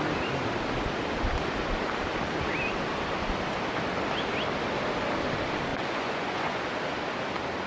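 Steady rushing of a high-flowing waterfall and stream, heard from the forest trail beside it, with a few short faint chirps and a single click about five and a half seconds in.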